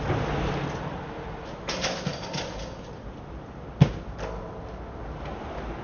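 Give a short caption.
A few clattery rattles and clanks.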